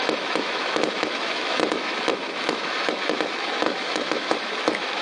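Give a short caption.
Aerial fireworks going off: a dense, continuous crackle of many small pops.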